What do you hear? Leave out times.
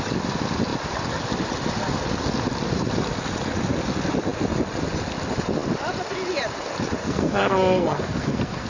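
Steady rush of water tumbling over the rocks of a cascade fountain.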